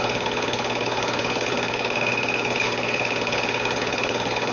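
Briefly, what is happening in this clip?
Film projector running steadily: an even motor and film-transport whir with a high whine and a few faint clicks.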